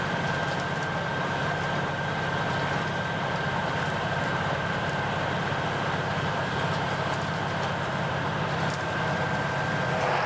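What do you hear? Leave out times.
Snow-clearing truck's engine running steadily while its front-mounted rotary snow blower works through the snow.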